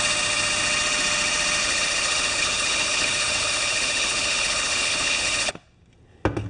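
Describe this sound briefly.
Power drill running steadily as a steel bit bores into aluminium, with oil on the cut.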